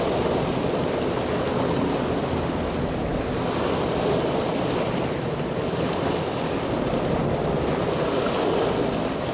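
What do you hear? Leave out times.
Wind blowing on an outdoor microphone, swelling in gusts several times, over a faint steady engine hum from boats on the water.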